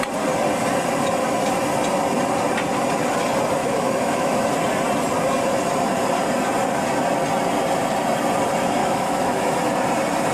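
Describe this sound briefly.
Steady, loud noise of a busy roadside food stall: liquid bubbling and steaming on a large flat iron griddle (tawa), with a couple of faint clicks.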